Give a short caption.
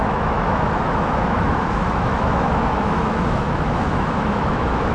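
Steady rush of street and traffic noise heard while riding a bicycle through city traffic.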